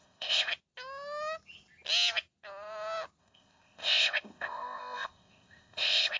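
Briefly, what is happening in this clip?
Indian ringneck parrot calling at close range.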